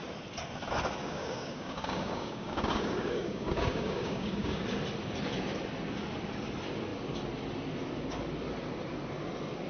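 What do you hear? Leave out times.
Steam engine running, a loud steady mechanical noise full of clanks and ticks.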